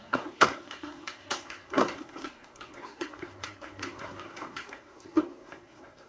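Screwdriver turning the screws out of a Sony CRT TV's plastic back cover: a handful of sharp clicks and scrapes of the bit and the plastic, the loudest about half a second and two seconds in, over a low steady hum.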